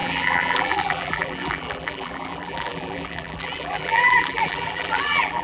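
Several high-pitched girls' voices shouting and cheering over one another from the softball dugout and stands, with the loudest shout about four seconds in, and a few sharp knocks among them.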